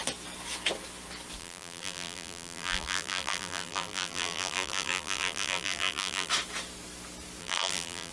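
Scissors snipping through paper: a quick run of small snips, several a second, from about two and a half seconds in to about seven, with one louder noise near the end.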